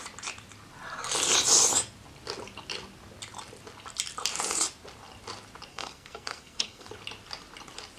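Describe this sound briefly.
Close-miked eating of crab and prawn meat in Padang sauce: wet biting, chewing and mouth clicks.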